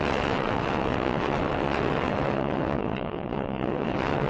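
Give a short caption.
Strong wind buffeting the microphone: a loud, steady rushing noise with no distinct tones.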